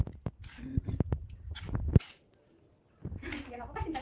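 A metal spoon clicking and scraping against a ceramic plate as grated food is mixed, a quick run of sharp clicks over a low rumble in the first two seconds. A voice comes in near the end.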